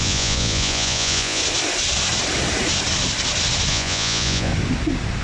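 Strong wind gusting through evergreen trees, a loud rushing hiss in the needles that eases off about four and a half seconds in, over a rough low rumble of wind buffeting the microphone.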